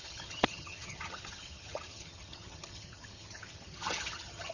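Floodwater sloshing faintly around a fishing net being hauled up by hand, with a sharp click about half a second in and a short splash just after four seconds.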